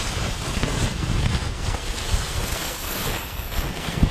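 Dry grass and reed stems rustling and brushing against a camera carried on a dog's back as she pushes through cover, with low rumbling wind noise on the microphone.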